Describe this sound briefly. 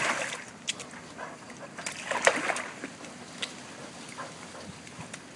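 Swimming-pool water splashing and sloshing as a Weimaraner dog works at it from the edge to fish out a frisbee.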